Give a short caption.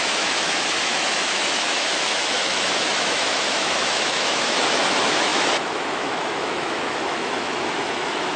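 Victoria Falls: a dense, steady rush of falling water.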